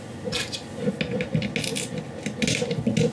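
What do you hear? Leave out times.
Hands assembling a 3D-printed plastic microscope stage with metal screws and a screwdriver.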